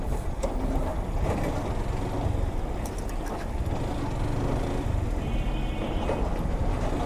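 Steady low rumble of a motorcycle riding slowly on a town street close behind a truck: the bike's engine and road noise mixed with the truck's engine just ahead.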